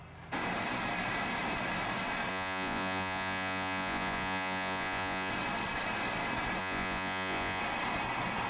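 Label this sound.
boiling water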